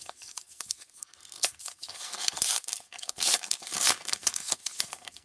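A paper trading-card pack wrapper being torn open and crinkled by hand: a rapid run of crackling rips, loudest around the middle.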